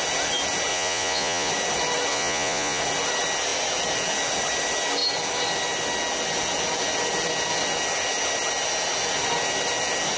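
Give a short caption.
CNC router spindle running at steady speed while the machine carries a V-bit through an engraving pass in wood, a constant whining hum with a few sharp ticks along the way.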